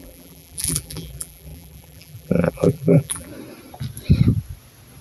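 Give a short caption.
Small plastic construction-toy parts clicking and clattering lightly as a hand sorts through a loose pile.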